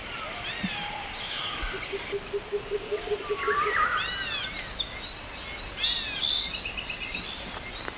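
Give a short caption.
Outdoor birdsong ambience: many short chirps and whistled calls from several birds.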